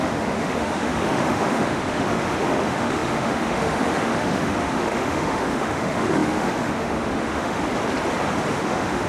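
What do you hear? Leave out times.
Steady rushing noise of wind on the microphone, even throughout, with no distinct sound from the distant freight train.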